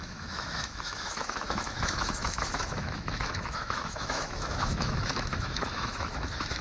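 Trek Session downhill mountain bike rolling fast down a dirt trail: a dense run of small rattles and knocks from the bike and the tyres on dirt and stones, over a steady low rumble.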